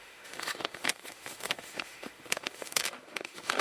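Plastic dog-treat pouch crinkling as it is handled to get a treat out, a dense run of irregular crackles.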